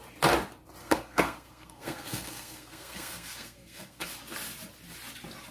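Paper napkin rustling and crumpling as hands are wiped, with a few short sharp rustles in the first second and a half, then softer, uneven rustling.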